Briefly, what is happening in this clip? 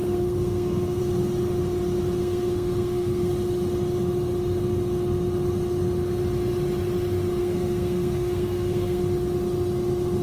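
130 W CO2 laser cutting machine running as it engraves and cuts MDF: a steady machine hum with one clear pitched tone over a low rumble, unchanging throughout.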